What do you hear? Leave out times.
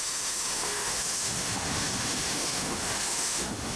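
Two coupled Mount Lyell Abt rack steam tank locomotives moving slowly, their open cylinder drain cocks giving a loud, steady hiss of escaping steam.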